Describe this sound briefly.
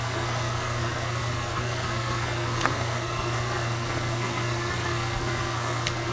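A steady, unchanging electrical or machine hum with even hiss, with four faint clicks scattered through it.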